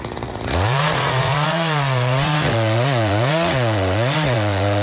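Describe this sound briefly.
Two-stroke chainsaw, likely an Echo CS-4510, running at full throttle and bogging slightly as it cuts through a log.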